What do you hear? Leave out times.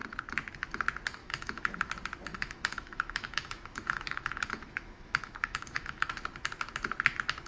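Typing on a Gamakay 87 mechanical keyboard fitted with TTC Orange linear switches (red stem, 3-pin) lubed with 205g0: fast, continuous keystrokes with a few brief pauses.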